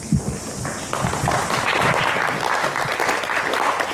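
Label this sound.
audience applause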